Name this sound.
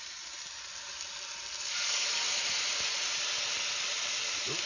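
frying food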